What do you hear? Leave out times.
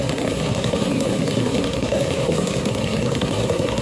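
Electric motor running steadily with an even mechanical hum.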